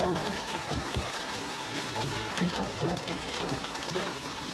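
Hail and heavy rain pelting a vehicle's roof and glass, heard from inside the cab: a dense, continuous clatter of many small impacts.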